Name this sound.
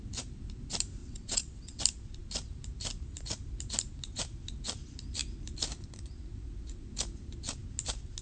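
fire starter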